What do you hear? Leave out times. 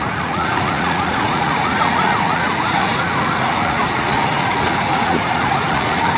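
Steady din of a large outdoor crowd.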